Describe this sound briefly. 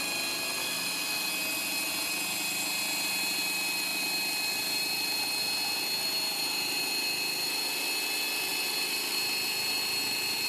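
Malco air-powered vinyl shear running as it cuts through a thin 0.030-inch Lexan polycarbonate sheet: a steady high whine over an air hiss.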